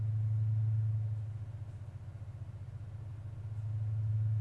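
A steady low hum that slowly swells louder and eases off, peaking about a second in and again near the end.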